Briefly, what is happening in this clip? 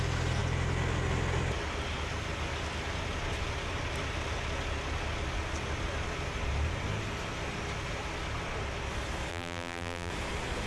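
Engine running at raised revs.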